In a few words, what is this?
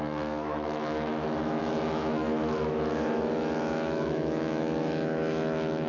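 aircraft engine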